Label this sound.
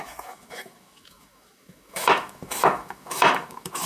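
knife chopping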